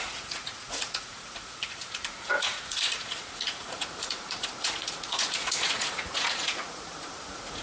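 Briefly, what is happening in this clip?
Scattered light clicks and taps of kitchen prep with small ceramic dishes and utensils, seasoning beaten eggs and putting butter into a frying pan.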